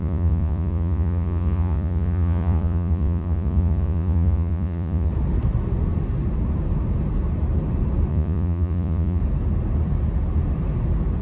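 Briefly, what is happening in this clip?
Steady low road and engine rumble of a moving car, heard from inside the cabin.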